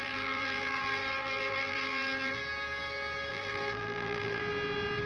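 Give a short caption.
Many semi-truck air horns blaring together in a long, continuous chord of held tones as a convoy of trucks passes, sounded in protest during a truckers' strike.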